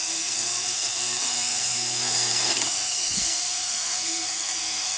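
Dremel rotary tool running at high speed, its bit drilling a screw hole through a perforated protoboard: a steady, high-pitched whine.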